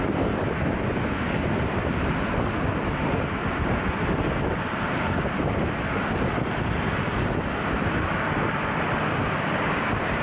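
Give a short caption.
Airbus A321 twin jet engines running at taxi power.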